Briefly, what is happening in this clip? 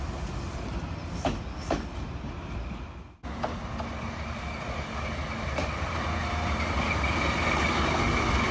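A Meitetsu 2230-series electric railcar, hauled unpowered, rolls past close by.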